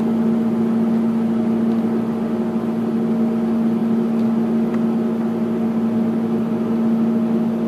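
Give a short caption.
Steady electric hum, one unchanging low tone with a few fainter overtones over a light hiss.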